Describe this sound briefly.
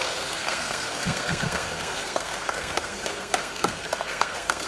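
Audience applause: a crowd clapping steadily.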